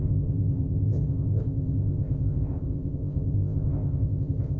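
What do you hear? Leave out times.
A steady low machine hum, with a few faint scattered clicks and rustles of a strap and buckle being threaded and pulled tight.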